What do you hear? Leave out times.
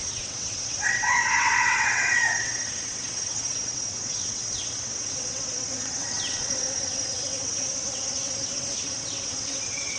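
Steady high-pitched insect drone.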